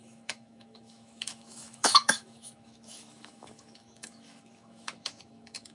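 Large plastic toy building blocks clicking and knocking together as a toddler handles and stacks them: scattered light clicks and a louder short burst just after one and a half seconds in, over a faint steady hum.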